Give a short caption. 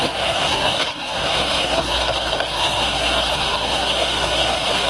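Homemade hydraulic log splitter's power unit running steadily with a constant high whine and low hum, its note shifting several times as the ram loads and unloads, with a few sharp cracks and knocks as a birch log is forced through a six-way star wedge and splits.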